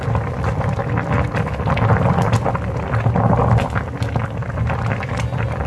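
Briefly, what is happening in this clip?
Pot of green peppers boiling in a milky liquid that is turning to curd, bubbling steadily with many small pops.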